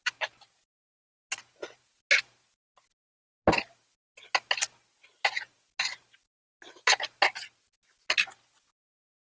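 Close-up eating noises: about fifteen short, separate mouth sounds (chewing, smacking and slurping), with quiet between them.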